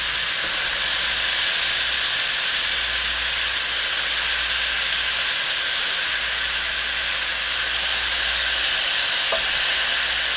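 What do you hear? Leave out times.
Oxtail pieces sizzling as they sear in hot fat in a frying pan, browning before pressure cooking.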